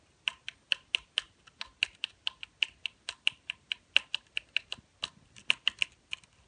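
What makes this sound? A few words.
water bottle nozzle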